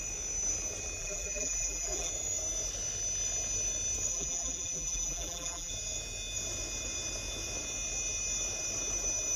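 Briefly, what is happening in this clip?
Electric motor and gear drivetrain of a radio-controlled rock crawler whining steadily at crawling speed as it climbs rock.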